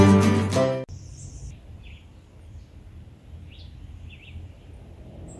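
The end of a strummed acoustic-guitar intro tune, cutting off about half a second in, then faint outdoor garden ambience with a few short bird chirps over a low rumble.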